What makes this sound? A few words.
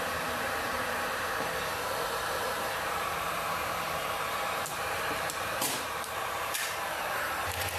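heat gun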